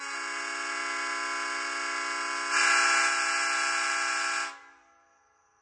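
Nathan New Cast P5 five-chime locomotive air horn (a 2011 casting) blowing one long blast of about four and a half seconds, a steady chord of several notes. It gets louder a little past halfway, then cuts off and trails away over about a second.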